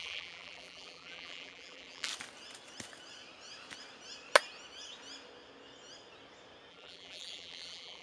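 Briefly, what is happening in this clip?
Outdoor bushland ambience.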